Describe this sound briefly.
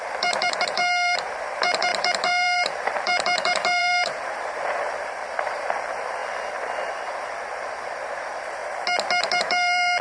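Morse code sent on a homebuilt 40-meter QRP direct-conversion transceiver: its sidetone beeps out dots and dashes in two runs.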